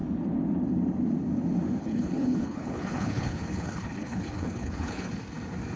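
Avalanche of breaking ice and snow: a loud low roar, with a rushing hiss coming up over it after about three seconds.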